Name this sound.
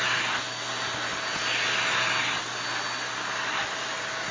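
vacuum cleaner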